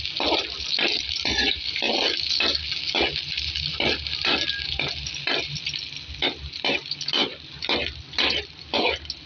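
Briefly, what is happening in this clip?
Chopped garlic and onion sizzling steadily in hot oil in a wok.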